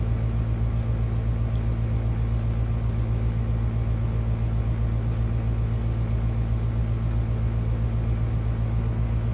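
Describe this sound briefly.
A steady low hum with an even hiss behind it, unchanging in pitch and level.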